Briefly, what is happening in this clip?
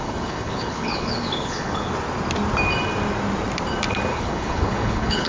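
A wind chime ringing faintly now and then, its short notes at a few fixed high pitches, over a quiet outdoor background.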